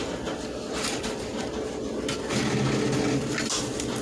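A cardboard template being picked up and handled, a faint rustle of card with one sharp tap or click near the end, over a faint steady hum.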